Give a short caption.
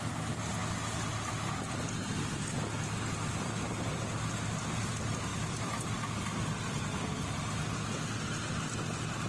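Tracked combine harvester running steadily while cutting wheat: a steady low hum under a dense, even rushing noise that does not change.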